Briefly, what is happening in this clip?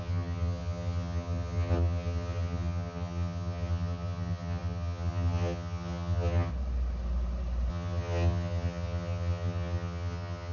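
Long-reach excavator's diesel engine running steadily, with occasional short knocks.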